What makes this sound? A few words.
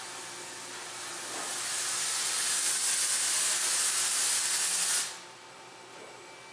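CNC machine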